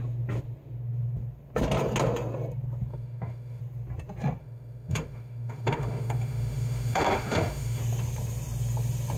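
Scattered knocks and clatter of a ceramic plate and onion slices against a frying pan, loudest as a quick pair of clacks about three-quarters of the way through, over a steady low hum.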